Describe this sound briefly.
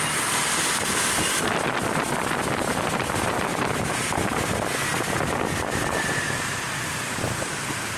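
Wind rushing and buffeting over the microphone of a camera on a moving motorcycle, with motorbike and car traffic underneath.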